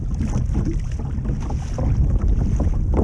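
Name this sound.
wind and water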